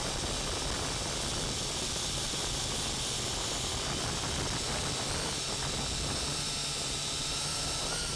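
Syma X8C quadcopter's motors and propellers running loud and close, a steady buzz with a high whine, picked up by the camera mounted on the drone itself. A whine shifts in pitch near the end.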